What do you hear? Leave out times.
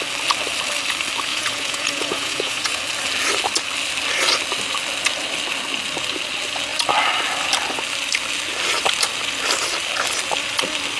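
Close-up eating sounds of grilled pork rib being chewed and gnawed: scattered sharp wet clicks and smacks over a steady high background hiss.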